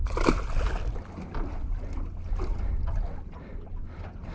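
A small spotted mackerel splashes into the sea as it is tossed back, a short burst about half a second in. After that, steady wind rumble on the microphone, with small water slaps and knocks against the aluminium tinny's hull.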